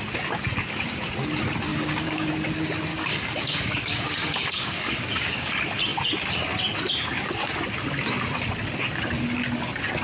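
A herd of pigs foraging in grass and leafy undergrowth: a dense, crackling rustle of many snouts and mouths chewing and pulling at the plants. A low, steady hum comes in twice, briefly.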